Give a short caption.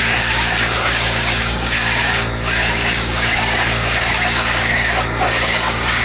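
Compressed air hissing steadily from an air nozzle as it blows out a small-block Chevy cylinder head, clearing loose dirt and leftover brake cleaner.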